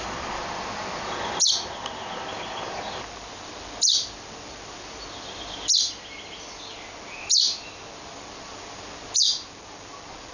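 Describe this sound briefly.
Chaffinch fledgling calling for its parents.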